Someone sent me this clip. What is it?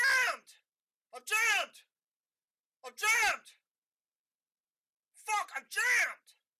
Speech > Solo speech
Soldier Jammed Multiple takes
Multiple Takes of saying Jammed weapon
army, attack, fight, military, war